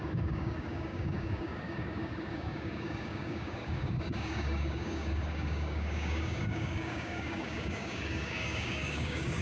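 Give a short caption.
Steady city traffic hum with a faint steady drone and a few low thumps.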